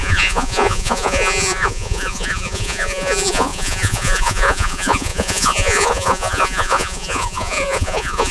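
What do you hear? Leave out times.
A flock of country chickens clucking and chattering continuously as they crowd in to feed, with many short sharp taps of beaks pecking at a slab of oil cake pressed against the wire mesh.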